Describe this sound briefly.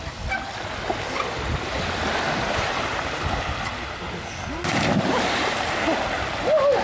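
Sea waves washing along the shore in a steady rush.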